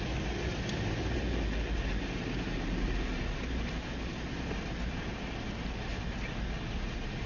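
Steady low vehicle rumble heard inside a parked minivan's cabin, with a few faint clicks.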